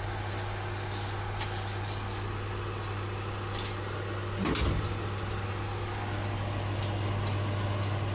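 Electric oven running with a steady low hum, and one sharp knock with a deep thud about four and a half seconds in.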